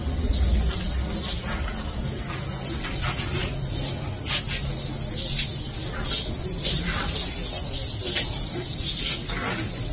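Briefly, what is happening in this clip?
Floor squeegee pushed in repeated strokes across a rug soaked with plain water, each stroke swishing and splashing water ahead of the blade.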